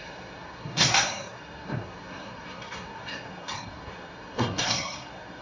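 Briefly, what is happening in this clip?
EP2K electric locomotive standing with its equipment humming steadily, while about six loud, short noises come from its front-end coupling gear as it is being coupled to the train.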